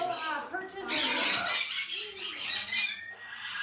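Parrots squawking and chattering, a dense run of high, wavering calls from about a second to three seconds in, mixed with people's voices.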